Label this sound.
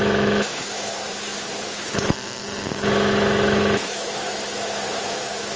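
welder and die grinder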